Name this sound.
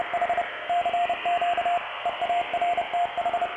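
radio static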